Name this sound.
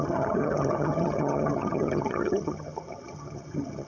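scuba bubbles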